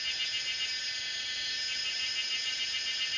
水牆, 桃米里 Puli Township - in the woods
in the woods, Cicada sounds, Far from the river sound
Zoom H2n MS+XY